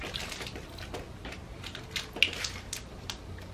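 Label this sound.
chewing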